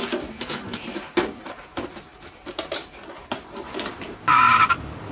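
A wheeled backpack rattling and clicking as it is pulled down a step and along a concrete sidewalk: a run of irregular short knocks. About four and a half seconds in there is a short, loud sound with a clear pitch.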